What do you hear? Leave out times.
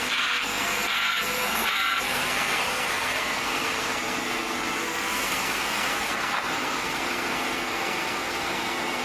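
Diesel engines of heavy earthmoving machines, a Liebherr 922 rail wheeled excavator and a Caterpillar 924H wheel loader, running steadily.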